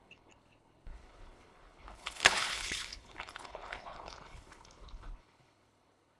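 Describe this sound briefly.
Objects being crushed under a car wheel.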